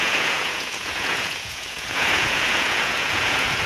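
Heavy wind-driven rain pouring down in a steady hiss. It eases for a moment about one and a half seconds in, then comes back harder.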